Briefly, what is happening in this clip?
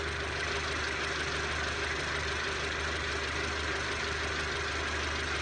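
A steady, unchanging mechanical hum, a motor or engine running continuously at a constant speed.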